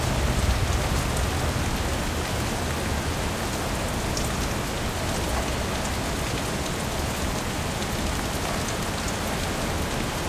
Urban Rain 03
Light rain recorded from an upstairs window facing an alley in an urban city environment.
urban, weather, field-recording, rain, storm